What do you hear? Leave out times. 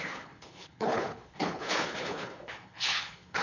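Kitchen handling sounds.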